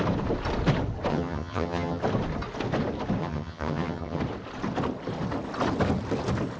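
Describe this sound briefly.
Small boat on the water: uneven splashing and rustling noise with wind buffeting the microphone, with no steady motor tone.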